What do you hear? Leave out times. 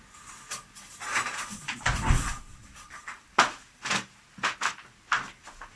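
Scattered light knocks and clicks.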